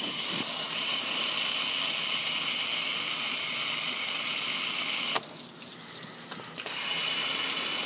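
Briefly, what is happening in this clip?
Water spraying from a hose onto the metal lid and control panel of a gas grill, a steady hiss and splatter.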